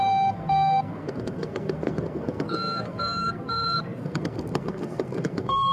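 Sonic Alert Sonic Bomb alarm clock sounding its alarm in groups of three short beeps, one group about every three seconds. Each group is at a different pitch as its adjustable tone is changed: first lower, then highest, then in between.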